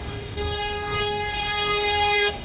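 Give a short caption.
Car horn honking on one steady tone.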